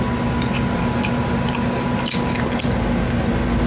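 A person chewing crunchy breaded popcorn shrimp, with a few sharp crunches; the loudest comes a little past the middle.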